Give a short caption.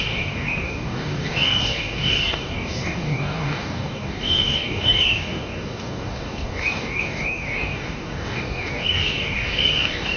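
Forest birds calling.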